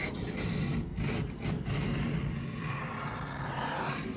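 A flat-bladed hand scraper rasping thick frost and ice off the inside edge of a front door: a few short strokes, then a longer continuous scrape. The frost has formed from bitter cold seeping in from outside.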